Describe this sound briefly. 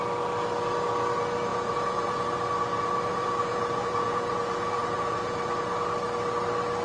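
Milling machine spindle running with a steady whine while a twist drill bores bolt holes through a steel plate.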